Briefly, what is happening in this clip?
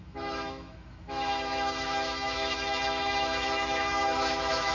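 Horn of an approaching Union Pacific freight locomotive, a chord of several tones.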